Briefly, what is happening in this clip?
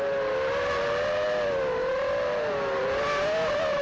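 FPV drone's motors and propellers whining loudly, the pitch wavering up and down continuously as the throttle changes in flight.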